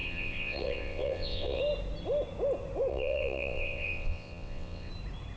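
Barred owl hooting a rhythmic series of about eight rising-and-falling notes, the last one drawn out, while small songbirds chirp and trill in quick high runs.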